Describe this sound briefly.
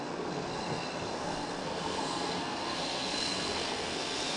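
Jet engines of an early Boeing 737 (737-200) on the runway. The noise fades in from silence and grows steadily louder.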